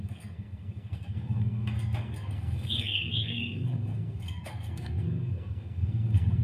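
Low engine rumble of a nearby motor vehicle, swelling near the end, with a short burst of bird chirps about two and a half seconds in and scattered light taps as a bird pecks at food on a wooden board.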